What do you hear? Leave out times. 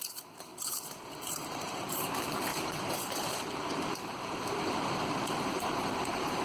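Plastic snack packet crinkling as a toddler's hands rummage in it.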